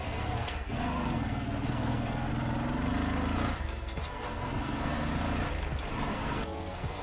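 Bajaj CT 125X's single-cylinder engine running under load on a rough dirt track, its note rising slightly and then dropping away about three and a half seconds in, over a steady rumble of wind and road noise.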